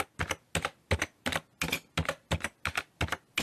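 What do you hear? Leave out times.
Rapid, irregular clicking in quick runs, broken by short pauses.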